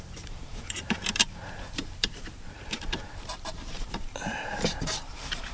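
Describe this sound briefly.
Scattered light clicks, clinks and rustling as hands push the new heater core's pipes into place and work their clamp fittings under a van's dash.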